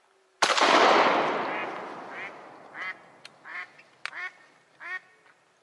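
A single shotgun shot about half a second in, its sound dying away over about two seconds. After it, a hen duck, the tethered decoy, quacks in short series several times.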